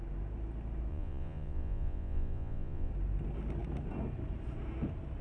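Car driving, heard from inside the cabin: steady engine and road rumble with a constant hum, and a sharp knock near the end.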